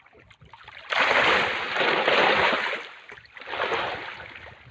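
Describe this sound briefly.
Farmed fish thrashing at the surface of a floating cage.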